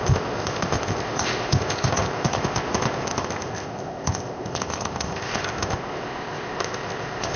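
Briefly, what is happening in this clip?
Typing on a laptop keyboard: quick, irregular runs of key clicks with short pauses between them.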